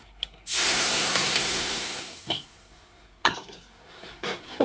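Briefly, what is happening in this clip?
Aerosol can spraying cutting oil onto a threaded steel rod and milling cutter.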